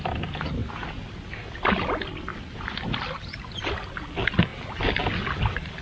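Irregular clicks and knocks from fishing gear and the kayak as a rainbow trout is reeled in and netted from the kayak, over a low steady rumble.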